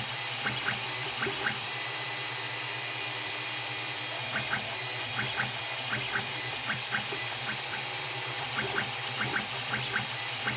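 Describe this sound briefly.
Creality Ender 3 Pro 3D printer running a print: a steady hum and whine of fans and motors.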